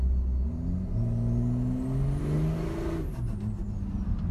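Cummins turbo-diesel pickup engine accelerating, heard from inside the cab. The engine pitch climbs for about two seconds with a rising turbo whistle and a swelling rush of air, then falls away about three seconds in as the whistle winds down.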